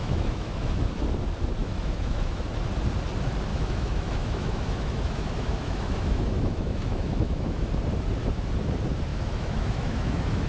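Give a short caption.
Flood-tide seawater pouring over a stone sill and rushing through a culvert under a causeway: a loud, steady rush of churning white water.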